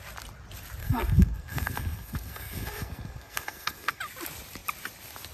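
A baby monkey's short, high squeaks among rustling in the grass, with a louder voice-like call about a second in.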